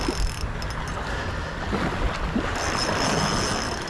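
Wind buffeting the camera microphone over shallow surf water sloshing and lapping, with a faint high steady tone coming in about three seconds in.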